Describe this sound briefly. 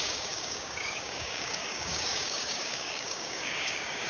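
Rainforest ambience: a steady high-pitched hiss and drone with scattered short bird calls.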